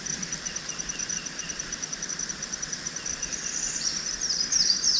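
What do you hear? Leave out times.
A steady high-pitched insect trill, with several bouts of rapid, louder bird trills rising over it and fading away.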